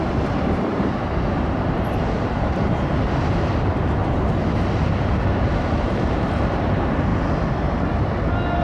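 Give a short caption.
Tugboat's diesel engine running under load while towing a newly launched tanker: a steady low rumble.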